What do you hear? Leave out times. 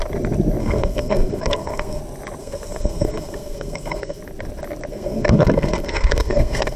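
Underwater sound of a scuba diver breathing through a regulator.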